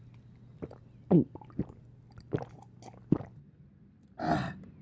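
A man gulping from a glass bottle: a string of short, wet swallowing sounds, several with a quick falling pitch, spaced about half a second to a second apart. About four and a half seconds in comes one short, loud, breathy burst.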